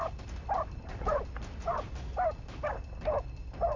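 Pig-hunting dog barking steadily, about two barks a second, holding a wild pig at bay (bail barking).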